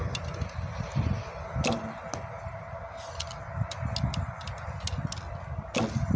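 Recurve bow shot: the bowstring snaps on release about five and a half seconds in, and about half a second later the arrow strikes the target with a second sharp knock. Wind rumbles on the microphone throughout, with a few lighter clicks of the arrow being nocked and handled before the shot.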